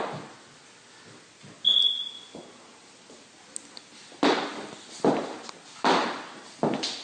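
Footsteps of a person walking, about five even steps a little under a second apart in the second half. Earlier there is a single knock with a brief high squeak.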